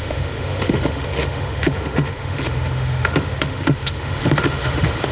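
A knife blade prying at a refrigerator's plastic evaporator cover, with scattered sharp clicks and scrapes as its snap hooks are worked loose one by one. A steady low hum runs underneath.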